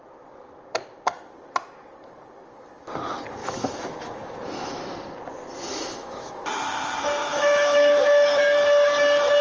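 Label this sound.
router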